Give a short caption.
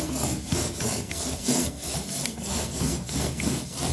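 Paintbrush loaded with latex paint rubbed back and forth on a plywood wall, a scratchy bristle rasp in quick, regular strokes.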